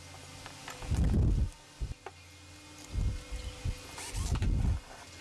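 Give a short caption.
Wooden chair parts knocking and clattering on a wooden workbench.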